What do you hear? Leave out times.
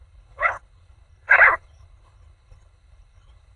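Five short, loud animal calls: three in quick succession, the third the loudest.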